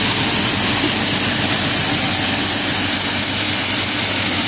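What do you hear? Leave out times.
Electric-motor-driven wheat cleaning machine running steadily.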